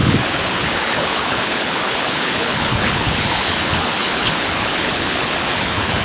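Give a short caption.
Steady, even hiss of open-air noise.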